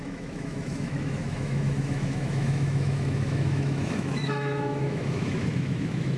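KAI CC206 diesel-electric locomotive passing close with its passenger coaches, its engine running with a loud steady hum. A short blast of its horn sounds about four and a half seconds in.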